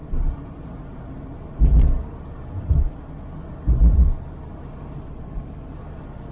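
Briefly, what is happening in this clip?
Car driving.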